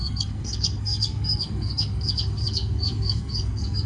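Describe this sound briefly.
Silkie chick peeping.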